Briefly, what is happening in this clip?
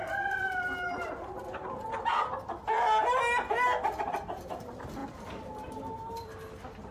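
Flock of Black Tailed Red Marans chickens clucking and calling.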